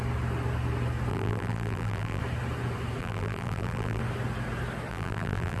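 Steady low machine hum with a faint hiss over it.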